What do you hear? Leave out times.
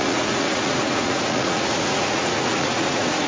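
Steady, unbroken din of a PET bottle washing line running: motors and flake-washing machinery together, with a constant hum.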